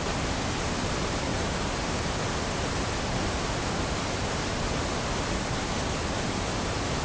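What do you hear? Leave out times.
Television static: a steady, bright hiss with no break or change.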